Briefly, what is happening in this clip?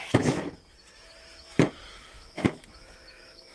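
Hand hammer striking steel tubing on an anvil in cold forging: many sharp metal blows, mostly in quick runs of several strikes, with a ringing tone hanging after them.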